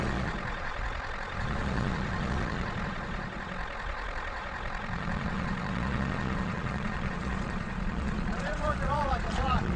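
A Jeep Grand Cherokee's engine running as it drives slowly over rough dirt, revving up and easing off twice over a steady engine drone.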